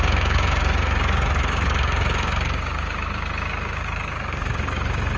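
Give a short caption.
Ford 3600 tractor's three-cylinder diesel engine running while it works a rear blade through soil. Its pitch and loudness rise and fall several times as the load and throttle change.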